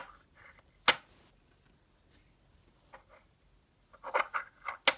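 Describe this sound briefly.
Morgan silver dollar handled with cotton gloves and set down on a tabletop: two sharp metallic clicks.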